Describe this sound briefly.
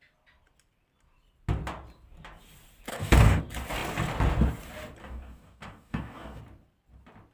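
Handling noise from an action camera in its clear plastic waterproof housing, its mount parts and plastic packaging being moved about on a tabletop.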